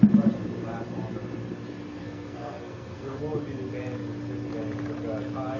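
Steady machine hum from a running Emery Thompson batch freezer, with low voices talking in the room and two or three sharp knocks at the start.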